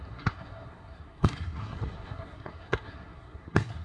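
Aerial firework shells bursting: four sharp bangs at uneven intervals, the second and fourth the loudest, over a steady low background rumble.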